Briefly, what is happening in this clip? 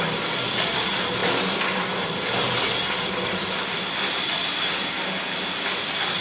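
Motor-driven hexagonal steel tumbling drum turning with a load of metal parts inside, giving a steady churning rattle and grinding over a low motor hum.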